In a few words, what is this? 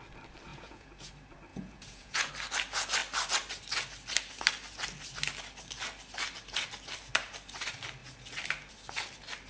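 pepper mill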